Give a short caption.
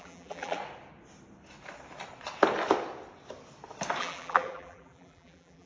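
Paper-pulp egg carton being nosed and shoved across a glazed tile floor by a pug puppy: scraping and knocking in three bursts.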